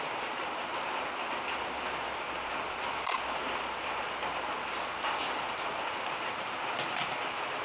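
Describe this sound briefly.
Steady hiss of heavy rain on a VW Beetle's metal roof.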